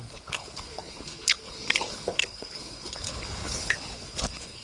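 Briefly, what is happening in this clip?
Chopsticks clicking against ceramic bowls, with chewing, as people eat a meal: scattered sharp little clicks and knocks. A faint steady high-pitched tone sits behind them.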